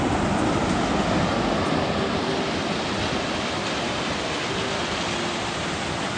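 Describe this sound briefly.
Mountain stream rushing down a rocky cascade, a steady, full sound of falling and churning water.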